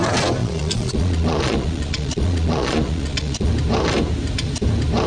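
Windshield wipers sweeping across a wet windscreen, heard from inside the car's cabin over the engine's low rumble. The same clip of about a second repeats as a loop, giving five sweeps about a second and a quarter apart, each restart cut in abruptly.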